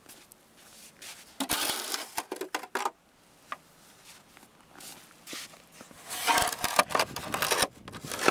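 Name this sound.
snow shovel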